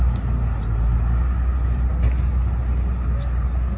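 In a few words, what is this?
rumble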